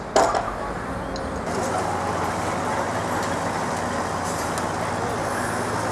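Steady road-traffic noise with one sharp knock about half a second in, joined about two seconds in by a low, steady engine hum.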